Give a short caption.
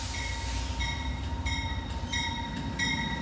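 Amtrak GE P42DC diesel locomotive drawing a passenger train into a station.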